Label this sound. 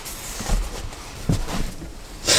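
vehicle interior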